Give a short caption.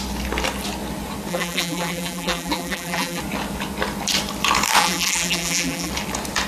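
Close-up eating sounds: biting, chewing and lip-smacking as a man eats biryani and pan-fried chicken wings with his hands, an irregular run of wet clicks and smacks.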